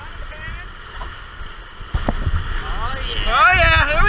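Whitewater rapids rushing and splashing around an inflatable raft, with wind buffeting the microphone. About two seconds in the rush grows louder with a knock as the raft hits a wave, and near the end people on the raft yell and whoop.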